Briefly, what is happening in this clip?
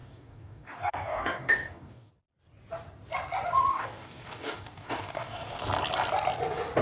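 A rooster crowing several times in the background over kitchen sounds: noodles boiling and being stirred in a steel pot, with a few sharp clinks of the ladle against the pot.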